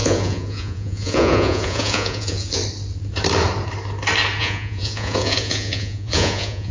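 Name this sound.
cat movement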